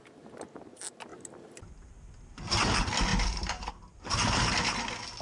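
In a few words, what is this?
pull-start engine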